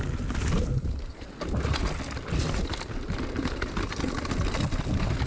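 Mountain bike riding fast down a rough dirt singletrack: steady tyre noise with a constant rattle and clatter of the bike over stones and roots, and wind rumbling on the chest-mounted microphone.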